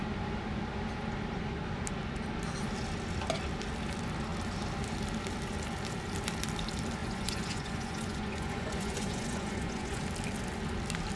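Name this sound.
frying food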